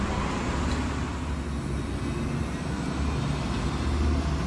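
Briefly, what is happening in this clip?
City transit buses running and moving off in street traffic, their low engine note shifting in pitch as they pull away.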